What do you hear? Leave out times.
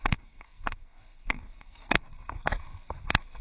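Footsteps and rustling as a person pushes through tall grass.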